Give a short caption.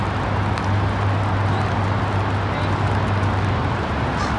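Steady rain falling.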